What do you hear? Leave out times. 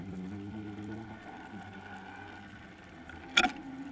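Underwater sound at a bottom-fishing camera rig: sharp, irregular clicks and knocks, some in quick clusters, over a steady hum and wavering low tones.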